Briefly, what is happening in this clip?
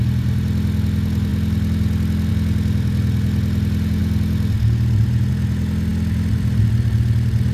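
Volvo 940's 2.3-litre turbo four-cylinder (B230FT) running at a steady idle on a newly fitted Megasquirt ECU and Ford Mondeo wasted-spark coil pack.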